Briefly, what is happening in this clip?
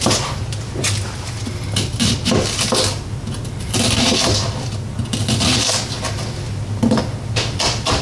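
Kitchen knife cutting shallot on a cutting board. A few irregular cuts come first.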